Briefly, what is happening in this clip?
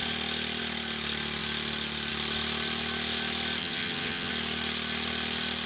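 Lawn mower engine running steadily while its drive wheel spins in place, its pitch dipping slightly a couple of times.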